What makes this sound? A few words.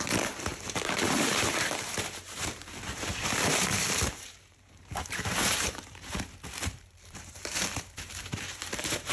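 bubble wrap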